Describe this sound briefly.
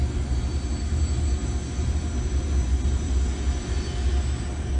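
Electric freight locomotive running, heard from inside the cab: a steady low rumble of the moving train.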